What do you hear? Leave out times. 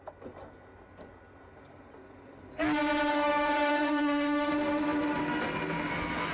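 MEMU electric train coming up the track, with a few faint clicks from the rails.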